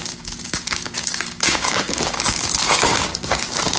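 Wrapper of a Topps Match Attax trading-card pack being torn open and crinkled by hand as the cards are pulled out: a dense run of crackles, with louder ones about one and a half and three seconds in.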